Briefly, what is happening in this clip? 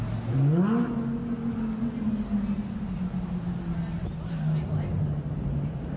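Road traffic.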